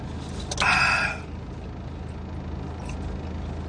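Steady low hum inside a car's cabin, with one short breathy sound from a person drinking from a paper cup about a second in.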